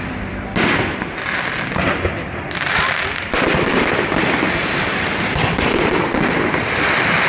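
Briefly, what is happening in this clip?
Fireworks display.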